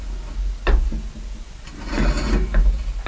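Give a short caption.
Metal tools and parts being handled during U-joint work.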